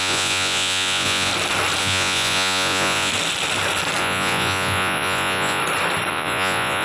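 Dosa batter sizzling on a hot, oiled dosa griddle as a ladle spreads it outward in circles; the hiss grows gradually quieter as the batter sets.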